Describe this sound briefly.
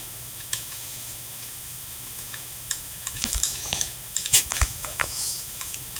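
A few sharp clicks and light taps of small metal parts and screws being handled while fitting the float bowl screws of a motorcycle carburetor.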